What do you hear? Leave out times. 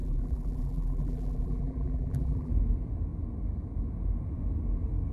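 Steady low rumble of a car driving on the interstate: tyre and engine noise, even throughout.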